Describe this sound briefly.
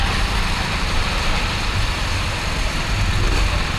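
Go-kart's small engine heard from onboard, its pitch rising and falling again and again as it speeds up and backs off through the corners, over a steady low rumble.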